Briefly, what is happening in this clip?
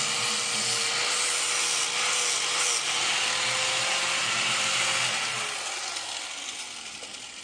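Angle grinder with a flap disc grinding the bottom edges of a steel Ford 9-inch axle housing, cleaning them up as weld surface, with a steady high motor whine over the grinding.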